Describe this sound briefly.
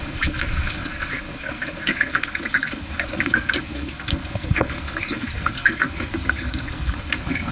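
Small waves lapping and trickling against the hull of a small rowboat. Many faint ticks and clicks run through it.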